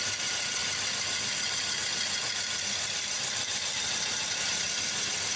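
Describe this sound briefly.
Bench-type grinding wheel running steadily with a sickle's steel blade held against it, grinding the edge: an even high whine over a hiss, with no let-up.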